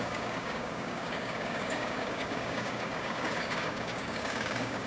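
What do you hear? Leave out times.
Diesel engines of heavy track-work machines, a crawler loader and an excavator, running steadily while handling ballast, with a low engine hum under scattered metallic clanks.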